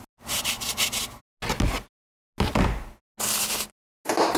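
Cardboard product box being handled on a tabletop: short stretches of scraping and rustling, two sharp knocks about a second apart, and another knock with rustling near the end, each cut off into dead silence.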